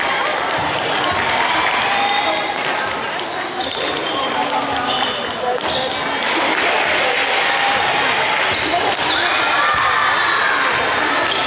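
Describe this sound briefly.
Badminton rally on a wooden gym court: sharp racket strikes on the shuttlecock and players' footsteps, over continuous voices from onlookers in a large hall.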